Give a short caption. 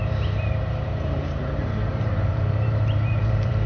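A steady low mechanical hum that holds an even pitch throughout, with a few faint short high chirps over it.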